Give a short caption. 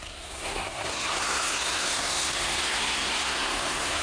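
Rice grains pouring from a swinging pendulum onto a corrugated sheet, a dense rattling patter of grains on the ridges.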